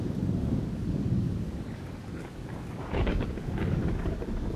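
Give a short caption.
Thunderstorm: steady rain with low rolling thunder.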